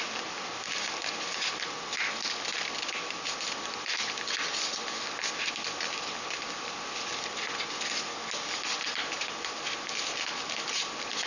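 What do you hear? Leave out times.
Stiff coloured paper being folded and tucked by hand: irregular crinkles, rustles and sharp little clicks as the folds are pressed and slid into place, over a faint steady whine.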